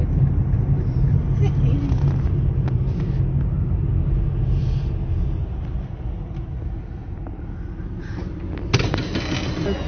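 Steady low rumble of a car's engine and road noise heard from inside the cabin in slow city traffic, with faint voices underneath. The rumble eases off about five and a half seconds in, and a sharp click sounds near the end.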